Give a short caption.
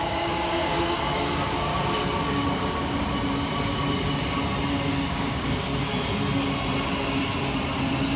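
Electric multiple units at a platform: a Southeastern Class 375 Electrostar pulling away, its traction motor whine rising in pitch, while a Thameslink Class 700 Desiro City runs in alongside and slows to a stop, its motor tones falling.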